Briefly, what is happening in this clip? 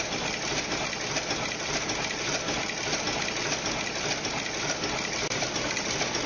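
Large vintage Dutch multi-cylinder diesel engine running steadily.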